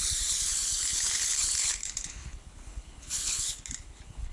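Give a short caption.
Aerosol spray paint can hissing in long sprays with short breaks between them.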